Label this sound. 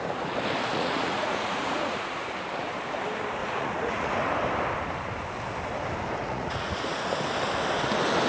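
ocean waves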